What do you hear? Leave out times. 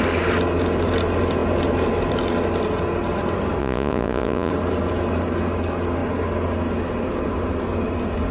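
Diamond DA40's four-cylinder Lycoming engine and propeller running steadily at takeoff power through the takeoff roll and liftoff, heard inside the cabin as an even low drone.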